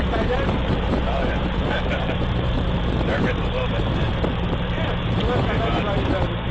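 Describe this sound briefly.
Engine of a small high-wing propeller plane running loud and steady, heard from inside the cabin with the door open.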